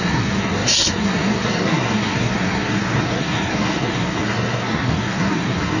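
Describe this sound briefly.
Steady rushing noise of a stainless steamer pot on the boil.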